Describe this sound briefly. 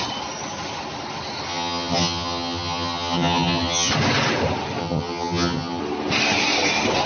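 Thermoforming vacuum skin packaging machine running.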